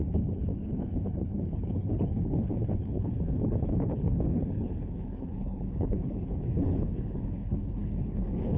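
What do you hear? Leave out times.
Ride noise from a moving road vehicle: steady engine and road noise with wind buffeting the phone's microphone.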